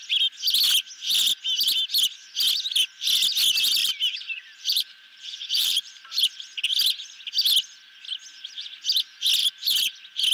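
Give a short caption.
Young ospreys on the nest calling: runs of shrill, rapid chirps that repeat with short breaks.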